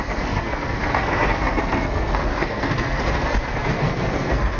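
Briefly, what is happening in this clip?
Loud wind rush on the microphone over the rumble and clatter of a wooden roller coaster train running at speed on its track, heard from a riding car. The noise is steady.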